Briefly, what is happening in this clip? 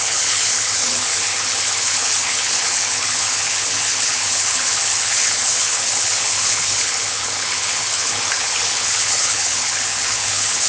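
Handheld pet shower head spraying water onto a tiled floor: a steady hiss of spray with a constant low hum underneath.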